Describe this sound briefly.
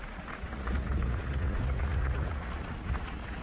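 Mountain-bike tyres rolling over a gravel path, a steady crackle of small stones, with wind rumbling on the microphone.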